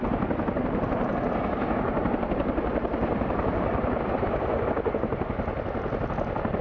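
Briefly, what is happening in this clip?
CH-47 Chinook tandem-rotor helicopter descending and touching down close by: fast, steady rotor chop with engine noise.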